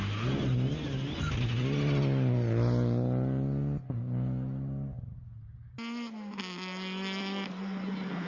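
Rally car engine accelerating hard past the trackside, its pitch climbing, with a short break about three and a half seconds in at a gear change, then fading. After an abrupt cut, a second rally car's engine runs at steady high revs through a chicane, dropping slightly in pitch near the end.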